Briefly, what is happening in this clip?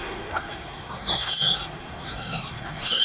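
Newborn kittens mewing.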